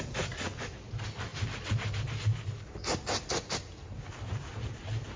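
Aerosol spray can squirted in several short hissing bursts, a quick run of four just past two and a half seconds in, with a microfibre cloth rubbing and wiping on a car's painted roof.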